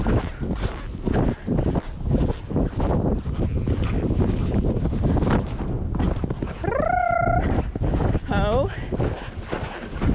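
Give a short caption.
Wind buffeting the microphone throughout, over the noise of the horse being ridden.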